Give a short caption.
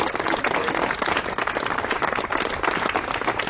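A crowd clapping and applauding, many hands at once.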